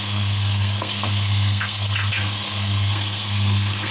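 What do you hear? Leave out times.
Mutton pieces and freshly added chopped tomato sizzling in oil in a metal pot, with a wooden spatula stirring and scraping and a few light clicks, over a steady low hum.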